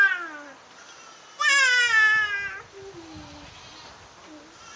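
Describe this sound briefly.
A young goat bleating.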